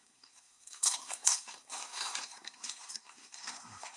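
A person chewing McDonald's French fries close to the microphone, with crisp crunching bites starting about a second in.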